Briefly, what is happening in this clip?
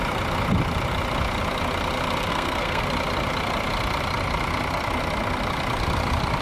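Large diesel coach engine running at low speed as the bus manoeuvres around a terminal lot.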